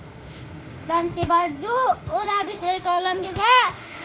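Speech: a boy's high voice in short phrases, starting about a second in.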